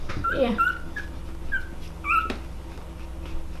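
English bulldog whimpering: a run of about five short, high squeaks over the first two and a half seconds, with a sharp click about two and a half seconds in.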